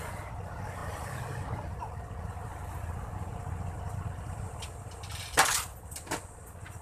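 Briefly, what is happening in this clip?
Boom truck's engine running steadily.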